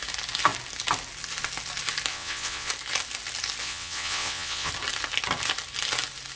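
Scrambled eggs sizzling in a small nonstick frying pan as a slotted spatula chops and scrapes through them, giving irregular taps and scrapes against the pan.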